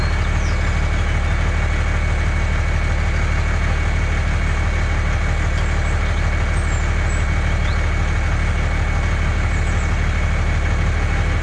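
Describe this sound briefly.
Steady low hum of a heavy truck engine.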